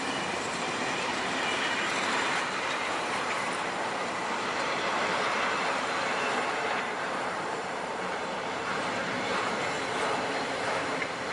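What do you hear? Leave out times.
A long freight train of open coal wagons rolling past close by as it gathers speed after a stop: a loud, steady rumble and rattle of steel wheels on the rails.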